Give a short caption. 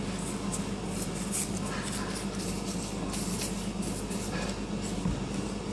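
Steady low machine hum, with three soft knocks spread through it as bread dough is shaped by gloved hands on a counter.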